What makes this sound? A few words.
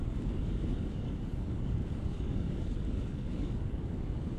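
wind noise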